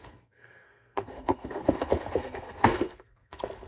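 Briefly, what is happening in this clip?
Cardboard shipping box being opened by hand.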